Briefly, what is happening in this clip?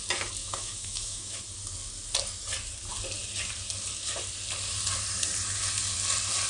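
Thick onion-tomato masala sizzling in oil in a kadai while a silicone spatula stirs and scrapes through it, making a string of soft clicks and scrapes.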